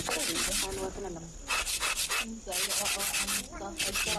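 Hand craftwork being rubbed or scraped: quick, even strokes in four short bursts, with brief pauses between them.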